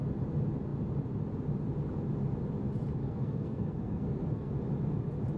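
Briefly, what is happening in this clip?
Steady cabin drone of an Airbus A320neo in cruise, engine and airflow noise heard inside the passenger cabin.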